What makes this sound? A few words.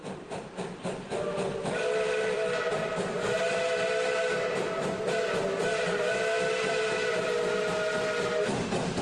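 steam whistle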